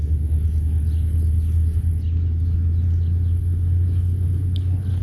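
A steady low rumble of wind buffeting the microphone.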